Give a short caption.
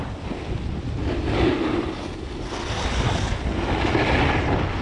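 Wind rushing over an action camera's microphone during a fast ski-slope descent, mixed with recurring scrapes of edges sliding over packed snow.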